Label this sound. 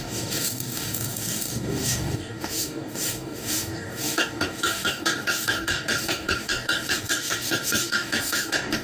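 metal tapping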